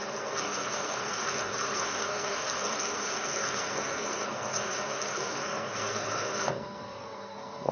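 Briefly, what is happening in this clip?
Valve seat machine's cutter spindling out an old steel valve seat ring from a VR6 aluminium cylinder head.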